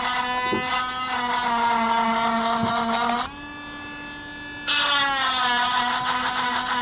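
A small electric motor buzzing steadily at one pitch. About halfway through it goes quieter and slightly higher for over a second, then comes back louder and its pitch slides down again, as the load on it changes. Two faint knocks come early on.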